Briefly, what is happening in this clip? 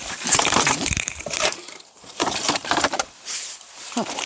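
Crinkling, crackling rustle of junk and debris being handled and shifted, in several bursts.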